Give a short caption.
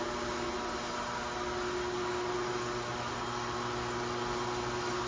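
Large electric shop fans running with a steady hum and a few steady droning tones.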